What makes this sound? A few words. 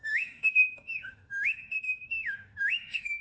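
parrot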